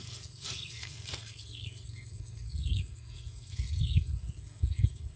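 Short chirping calls repeating every second or so over a steady high-pitched hum, with a single sharp knock just after the start and low rumbles in the second half.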